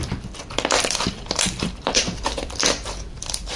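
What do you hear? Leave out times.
Clear glitter slime with small beads mixed in, being stretched, squeezed and folded by hand.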